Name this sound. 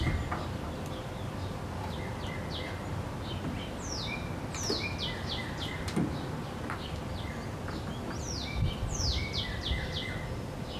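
songbird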